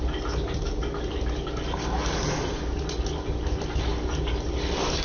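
Small kindling fire of planer shavings and small pieces of wood burning in a wood stove, giving faint, irregular crackles and pops.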